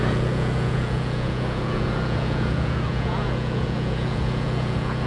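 Portable generator running at a steady speed, a constant engine hum.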